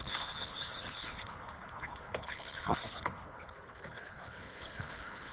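Fishing reel ticking in two quick spells of about a second each, with a few sharp knocks of handling in between.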